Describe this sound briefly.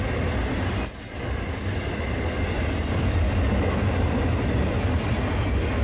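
Freight cars of a long Florida East Coast Railway train rolling past: a steady loud rumble and rattle of steel wheels on the rails.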